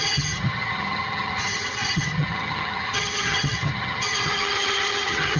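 Mortice key-cutting machine running with a steady motor hum, its cutter grinding metal off the key blank in several bursts of harsh hiss as the levers are worked through the cuts.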